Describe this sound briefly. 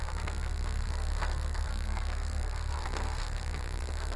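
Hard plastic spoon stirring hot water into a survival-food pouch: faint scattered scrapes and clicks, over a steady low hum.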